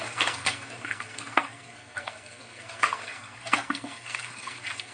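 Water sloshing and splashing irregularly in a sink as a fish is rubbed and washed by hand, with several sharper splashes.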